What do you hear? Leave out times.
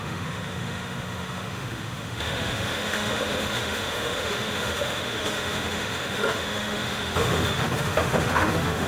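Kobelco SK85MSR compact excavator's diesel engine idling steadily; its level jumps abruptly up or down a few times.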